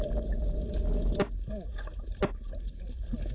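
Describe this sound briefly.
A caught gurnard-type fish with wing-like fins calling.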